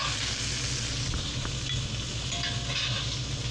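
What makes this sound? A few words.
frying pan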